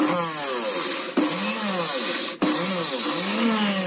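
Mixer grinder's newly fitted motor running at speed with sandpaper pressed by hand against the spinning drive end, sanding down a coupling that fits too tight. It is a loud hiss with a pitch that swings up and down over and over, and it cuts out for an instant twice before carrying on.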